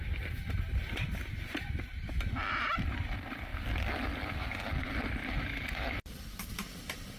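Hand-crank mini food chopper being worked, with a few clicks and then its blades whirring and chopping inside the bowl for a few seconds. The sound cuts off abruptly about six seconds in, leaving a quieter low rumble.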